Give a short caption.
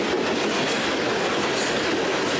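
Freight train of coal hopper cars rolling steadily past: a continuous loud rumble with the clatter of steel wheels on the rails.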